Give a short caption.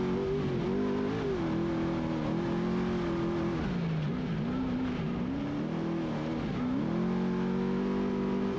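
Trophy truck's race engine at high speed on a dirt course, heard from the hood: it revs up again and again, rising in pitch and dropping back as the driver accelerates, lifts and shifts.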